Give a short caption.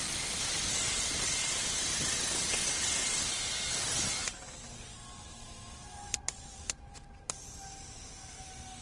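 A click.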